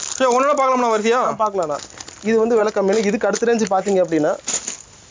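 A man talking in two long phrases, then the crinkle of plastic-wrapped shirt bundles being handled near the end.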